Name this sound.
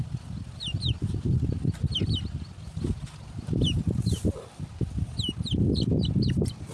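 wire handling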